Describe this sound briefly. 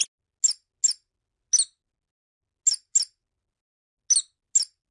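Field mouse squeaking.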